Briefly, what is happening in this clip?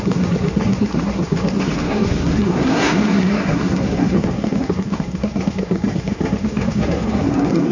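Newly built 89 ci Harley-Davidson Evolution V-twin stroker in a 1993 FXR idling steadily.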